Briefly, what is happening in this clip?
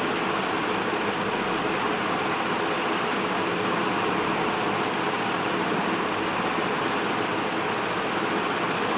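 A steady hum and hiss of background noise, like a room air conditioner or fan running, even in level and with no sudden sounds.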